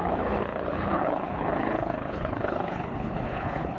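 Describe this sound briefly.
MBB Bo 105 twin-turbine helicopter flying aerobatic manoeuvres overhead.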